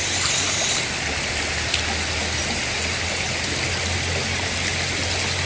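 Steady rush of shallow water flowing in a canal stream, with a steady low hum underneath.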